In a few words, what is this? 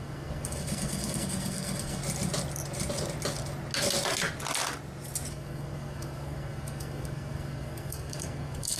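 sewing machine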